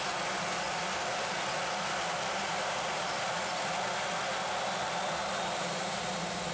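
Jet airliner engines running steadily at taxi power: a dense, steady rush with a thin high whine that falls slightly in pitch.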